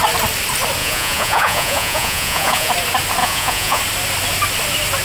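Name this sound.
chicken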